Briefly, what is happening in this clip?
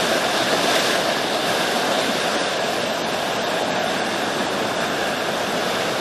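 Ocean surf: a continuous wash of breaking waves, steady, with gentle slow rises and falls in level and no single crash standing out.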